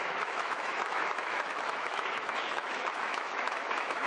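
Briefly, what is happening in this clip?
A congregation applauding, a steady clatter of many hands clapping.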